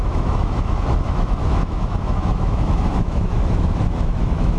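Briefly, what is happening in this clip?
Turbocharged Mazda MX-5's four-cylinder engine pulling hard on track, heard from the open-top cabin under heavy wind and road noise.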